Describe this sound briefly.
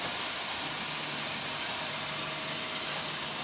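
Automatic side-sealer shrink packing machine running with a steady hum and a thin high tone.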